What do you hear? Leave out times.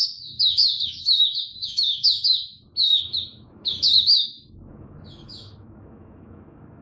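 White-eye (mata puteh) singing: long runs of rapid, high twittering notes.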